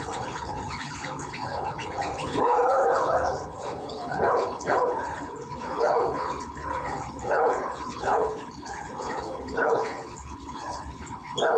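A dog barking: one longer, loudest bark about two seconds in, then a run of shorter barks roughly once a second.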